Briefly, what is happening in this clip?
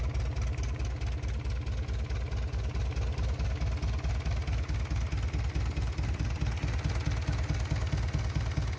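Mitsubishi 4D33 four-cylinder diesel engine idling steadily with an even firing beat.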